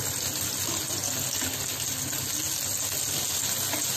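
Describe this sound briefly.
Besan-coated brinjal slices sizzling in mustard oil on a tawa, with a spatula scraping and clicking against the pan as the slices are turned over.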